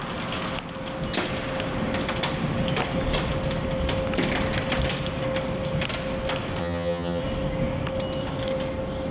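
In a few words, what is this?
concrete column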